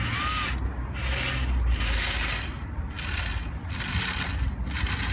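Toy tower crane's electric motor mechanism working in short, regular noisy bursts, about one a second, while it hoists a pipe slung on chains.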